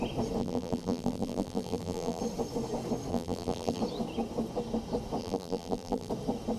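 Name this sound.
engine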